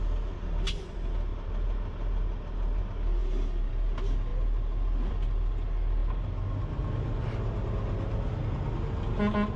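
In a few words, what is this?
truck engine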